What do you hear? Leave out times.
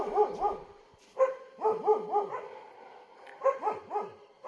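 A dog barking in quick bouts of several barks, about six bouts with short pauses between.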